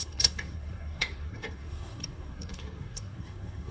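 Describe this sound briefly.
Metal clicks and clinks from a C-clamp and an old brake pad being positioned over a brake caliper.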